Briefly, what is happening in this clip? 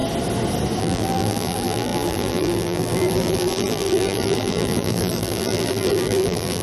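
JR Central 313 series electric multiple unit pulling out of the station and accelerating past.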